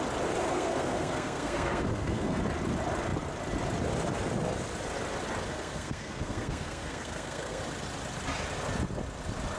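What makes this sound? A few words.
ambient noise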